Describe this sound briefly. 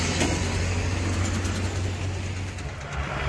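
A vehicle engine running steadily.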